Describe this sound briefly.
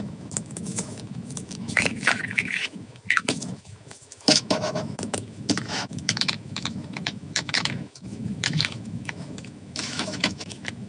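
Hard plastic toy tea-set pieces (cups, saucers, spoons and a teapot lid) clicking and tapping against each other and the table as they are handled and set down, in an irregular run of sharp clicks with brief scraping.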